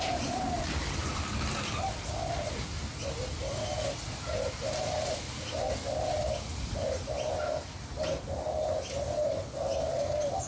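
Doves cooing: a long run of short, low coos one after another, coming almost without a break from about three seconds in.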